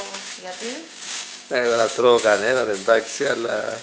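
Mostly speech: a voice talking in a kitchen, in a burst from a little under two seconds in, with quieter handling sound before it as small plastic bags of dough are handled.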